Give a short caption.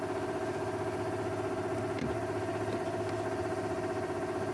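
Steady mechanical hum of the 2009 Audi S5 running.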